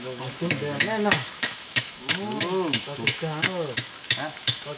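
Knife chopping steadily against a stone, about three sharp strikes a second, with low voices rising and falling between the strikes and a thin, steady insect drone.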